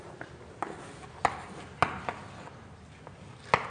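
Chalk on a blackboard while figures are written: about five sharp taps spread over the few seconds, with the clearest about one and a half seconds in and another near the end.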